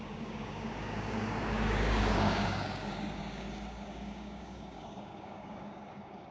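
A motor vehicle passing by, building to its loudest about one and a half seconds in and then fading away, over a low steady hum that stops about four and a half seconds in.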